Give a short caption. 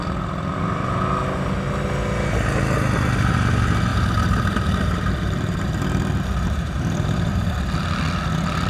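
Motorcycle engines running at low revs in a slow-moving pack of bikes, a steady rumble.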